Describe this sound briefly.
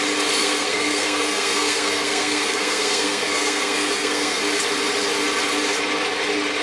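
Sandpaper held against a turned wooden piece spinning on a wood lathe, a hissing rub over the steady hum of the lathe motor.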